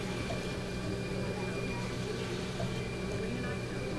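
Steady low hum with a faint thin high tone: background machine and room tone, with no distinct event.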